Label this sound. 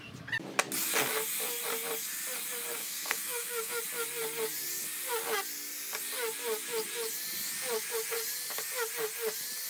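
angle grinder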